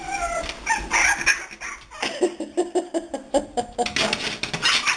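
FrenchBo puppies (French Bulldog x Boston Terrier) whimpering and squealing, with a quick run of repeated little squeaks in the middle.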